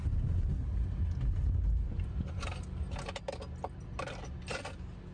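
Steady low rumble of a car heard from inside the cabin, with a run of light clicking and rattling from about two and a half to four and a half seconds in as a toddler handles things at the centre console.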